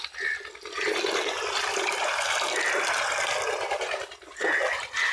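Water poured from a container into the plastic tank of a knapsack crop sprayer, splashing through the strainer in the filler opening for about three seconds, from near a second in. Two short knocks follow near the end.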